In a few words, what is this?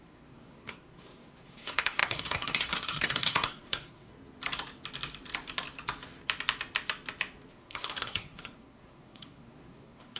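keyboard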